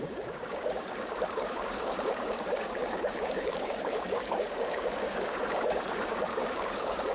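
Shallow stream water running over stones, a steady babbling with many small splashes and gurgles.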